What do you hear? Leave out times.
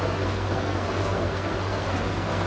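Steady cabin running noise of a Bombardier Innovia APM 100 rubber-tyred automated people mover cruising along its guideway: an even rush with a constant low hum.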